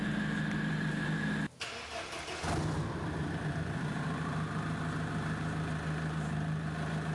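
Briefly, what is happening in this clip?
Opel Astra G 2.0 DTI four-cylinder turbodiesel idling through a straight-pipe exhaust.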